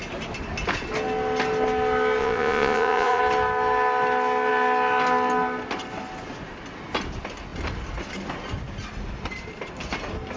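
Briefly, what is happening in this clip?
Passenger train cars rolling past with wheels clicking over rail joints, while the locomotive horn sounds a chord in two long blasts for the crossing.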